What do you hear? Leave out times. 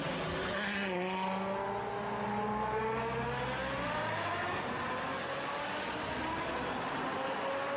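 Supercar engines revving and accelerating in three separate clips, the pitch climbing and falling repeatedly as the throttle is blipped.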